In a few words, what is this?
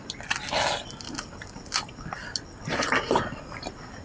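eating watermelon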